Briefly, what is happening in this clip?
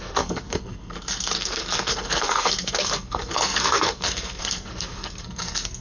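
Rustling and crinkling as a trading-card box and its foil packs are handled, in uneven spells.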